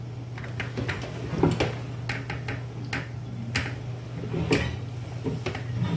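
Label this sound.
clicks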